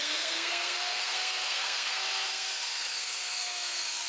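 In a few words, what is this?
table saw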